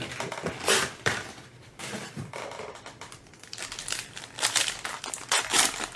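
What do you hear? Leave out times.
Hands opening a Topps Pristine Baseball trading-card box: the cardboard box and its flaps scraping and flexing, and foil card packs rustling and crinkling in irregular bursts, with some tearing of packaging.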